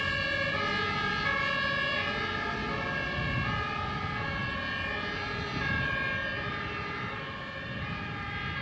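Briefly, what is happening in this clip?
German two-tone emergency siren alternating high and low on a white MAN emergency truck driving past, with its truck engine running underneath.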